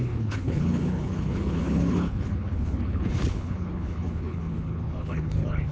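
1990 Ford Mustang engine under hard acceleration through its exhaust, heard from the cabin. The revs fall at the shift from first into second about half a second in, climb again, then drop about two seconds in as the throttle is eased, leaving a steady lower note while cruising.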